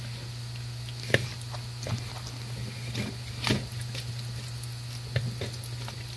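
A tegu biting and chewing egg and salmon: a handful of faint, sharp wet clicks and snaps from its jaws, the loudest about a second in and about three and a half seconds in, over a steady low hum.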